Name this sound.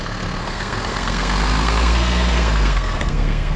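motorcycle engine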